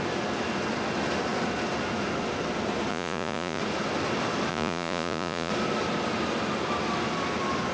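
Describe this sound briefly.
Industrial exhaust fan blowing with a loud, steady rushing roar. Over it a distant emergency-vehicle siren wails.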